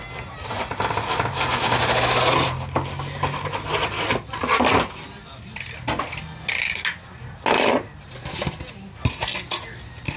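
X-Acto craft knife slicing through thin poster board: a scratchy cutting sound lasting about three seconds. It is followed by knocks and clatters as the board pieces are handled and set down on the table, the loudest about seven and a half seconds in.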